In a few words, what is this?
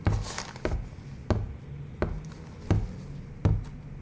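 footsteps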